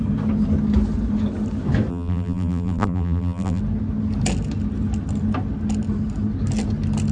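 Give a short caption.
Boat engine idling with a steady low hum, with scattered sharp clicks and knocks from handling on deck.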